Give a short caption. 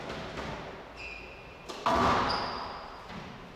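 Squash ball being struck in a rally.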